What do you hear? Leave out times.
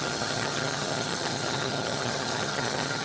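Small electric motor of a homemade light-projection machine running steadily, a constant hum under an even hiss.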